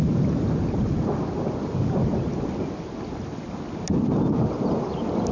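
Thunder rumbling unevenly, with a sudden sharp crack about four seconds in followed by a louder burst of rumble.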